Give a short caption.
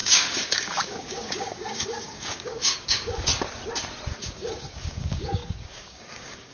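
Short, repeated calls of a farm animal.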